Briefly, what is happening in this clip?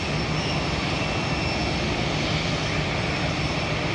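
Jet airliner engines running on an airport apron: a steady, loud rushing with a constant low hum and a faint high whine.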